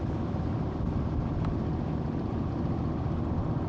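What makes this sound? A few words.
ambient noise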